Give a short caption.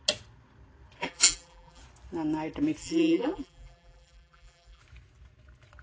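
A stirring utensil knocking and scraping against a steel pot while mixing thick fruit-cake batter, with a few sharp clinks.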